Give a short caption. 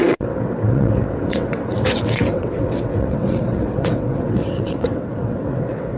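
Electric kettle heating water.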